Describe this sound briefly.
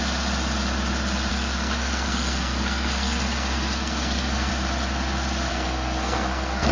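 Komatsu PC78 compact excavator's diesel engine running steadily under hydraulic work while a bucket of crushed stone is tipped out.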